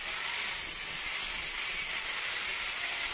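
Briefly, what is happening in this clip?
Angle grinder running against a steel window grille, a steady unbroken hiss.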